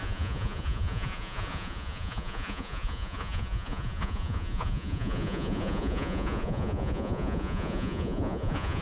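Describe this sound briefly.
Wind rushing over the camera microphone as a mountain bike rolls down a trail, with scattered clicks and rattles.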